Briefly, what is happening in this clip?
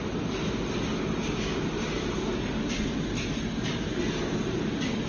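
Steady low roar of a commercial kitchen's wok burners and extractor hood, with scattered sharp clanks of metal ladles and spatulas against woks.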